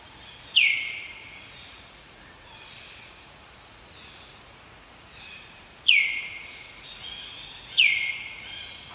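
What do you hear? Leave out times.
Forest birdsong: a steady chorus of chirps.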